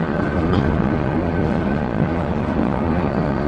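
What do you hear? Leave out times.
Steady low machinery hum from the moored ferry, with wind buffeting the microphone.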